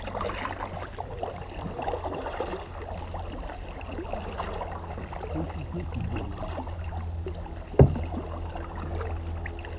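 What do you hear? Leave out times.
Kayak paddle strokes: double-bladed paddles dipping and splashing in calm water, in an irregular rhythm, with a steady low rumble under them.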